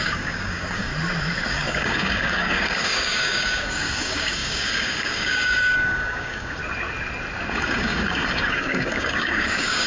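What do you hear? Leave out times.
Scuba diver breathing through a regulator underwater.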